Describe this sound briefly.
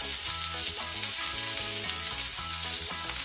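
Chicken cheese kababs shallow-frying in hot oil in a pan, sizzling steadily, while a spatula now and then scrapes and turns them. A steady hum runs underneath.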